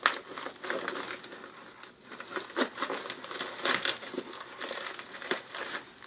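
A white plastic mailer bag crinkling as scissors cut it open, with irregular sharp snips and rustles.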